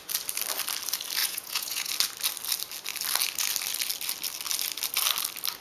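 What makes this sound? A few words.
plastic packaging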